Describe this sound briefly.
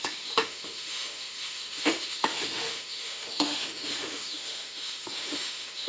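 A spatula scraping and knocking against a metal wok as fried rice is stirred over the heat, with irregular clanks over a steady frying sizzle.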